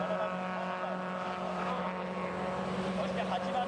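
Mazda Roadster race cars' four-cylinder engines held at high revs, a steady drone as the cars run down the circuit straight.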